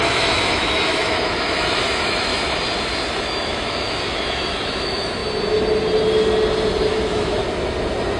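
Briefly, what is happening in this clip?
Amerijet Boeing 767-300F freighter's jet engines running at low taxi power as it taxis on the runway: a steady rush with a faint whine that glides up and down.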